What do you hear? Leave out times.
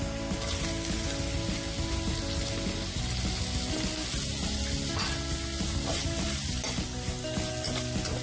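Sliced onion rings sizzling in hot oil in an aluminium frying pan, in the fat left from frying pork.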